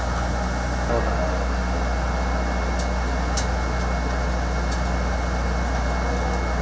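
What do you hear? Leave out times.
Laser cutting machine running: a steady low hum with an even whir over it, and a few faint ticks.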